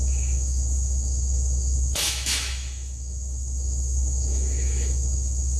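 Crickets chirping steadily, with a sharp crack about two seconds in and a weaker second crack just after it.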